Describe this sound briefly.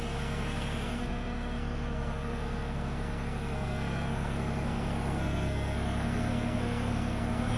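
Kubota KX040 mini excavator's diesel engine running steadily while it works the boom and bucket.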